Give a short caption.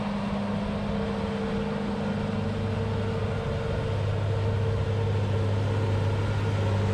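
Versatile 936 four-wheel-drive tractor's Cummins 14-litre six-cylinder diesel running steadily under load while pulling a seven-bottom moldboard plow.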